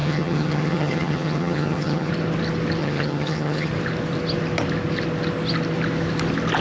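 A bow-mounted electric trolling motor hums steadily as it holds the bass boat along the shoreline, over light water and wind noise, with scattered small ticks and a sharp click about four seconds in. The hum cuts off suddenly right at the end.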